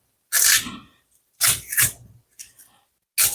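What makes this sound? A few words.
knife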